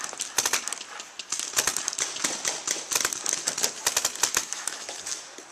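Paintball markers firing in rapid strings of shots, many a second, with short lulls between the strings.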